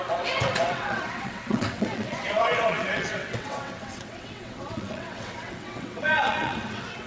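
Voices of players and onlookers calling out during an indoor futsal game, with a few sharp knocks of the ball being kicked about a half and one and a half seconds in.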